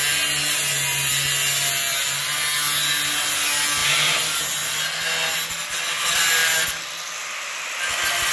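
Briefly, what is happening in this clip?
A 4.5-inch angle grinder cutting the sheet steel of a Chevrolet pickup door: a loud, steady hiss of the disc in the metal over a low motor hum.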